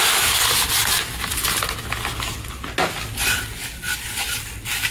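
Dry stuffing crumbs poured from a cardboard box into a plastic-lined slow cooker crock make a loud rush for about the first second. After that comes softer rustling and crinkling of the plastic liner as a hand spreads the crumbs, with one sharp click about three seconds in.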